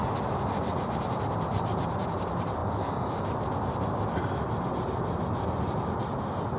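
Kitchen towel damp with WD-40 rubbing along a knife blade as it is wiped over: soft, repeated rubbing strokes over a steady background hiss.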